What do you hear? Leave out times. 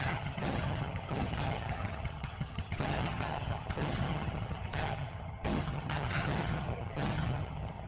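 Aerial fireworks launching and bursting overhead.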